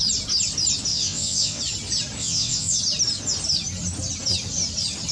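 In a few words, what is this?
weaver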